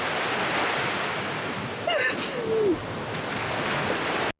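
Surf washing steadily on a beach, with a woman's short, high whimpering gasp that falls in pitch about two seconds in. All sound cuts off abruptly near the end.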